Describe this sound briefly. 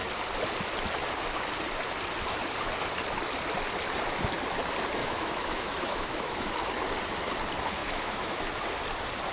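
A shallow stream running steadily over a gravel riffle, an even babble of moving water.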